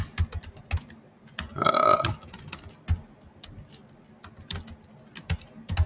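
Typing on a computer keyboard: irregular key clicks as a terminal command is entered, with a short pitched sound about one and a half seconds in that is louder than the keys.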